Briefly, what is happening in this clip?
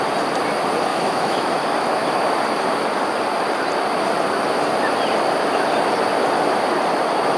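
Steady outdoor ambience: an insect chorus holding two steady high-pitched tones over a steady broad hiss.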